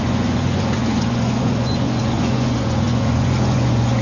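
Canal day boat's motor running steadily under way, a low even hum.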